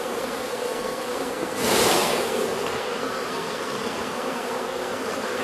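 Honey bees buzzing steadily around an open hive, a dense hum of many bees. A short burst of rushing noise stands out over it about one and a half seconds in.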